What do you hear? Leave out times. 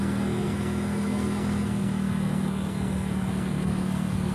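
Motorcycle engine running at a steady cruising speed with a constant hum.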